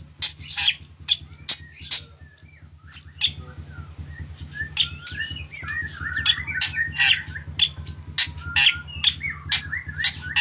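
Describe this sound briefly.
Black drongo singing.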